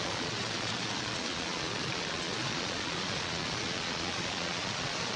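Steady rushing of flowing river water, an even hiss with no distinct events.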